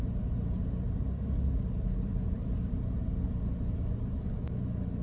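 Steady low rumble of a car heard from inside the cabin, with a single short knock near the end.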